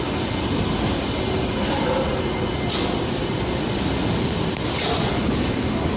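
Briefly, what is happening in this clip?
Astra IVA metro train running slowly, a steady rumble of wheels on rail heard from on board.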